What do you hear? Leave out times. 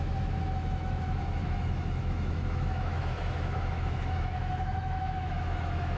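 Tow truck's engine and winch running under load during a vehicle recovery.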